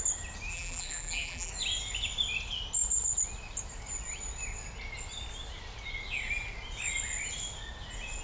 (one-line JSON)
{"title": "Königsheide, Berlin - forest ambience at the pond", "date": "2020-05-23 12:00:00", "description": "12:00 drone, wind, Bells, birds, woodpecker", "latitude": "52.45", "longitude": "13.49", "altitude": "38", "timezone": "Europe/Berlin"}